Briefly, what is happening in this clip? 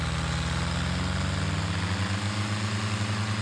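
Belarus tractor diesel engines running at a clattering idle.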